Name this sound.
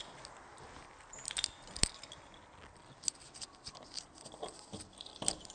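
keys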